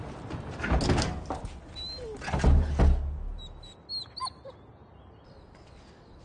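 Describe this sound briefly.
Knocks and bumps.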